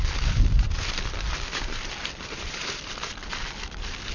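Aluminium kitchen foil crinkling and rustling in irregular crackles as hands fold and press it around a food parcel.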